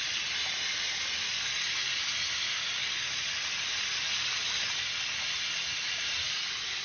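Bathroom sink faucet running at full flow, the stream splashing over a hand into the basin: a steady hiss of water.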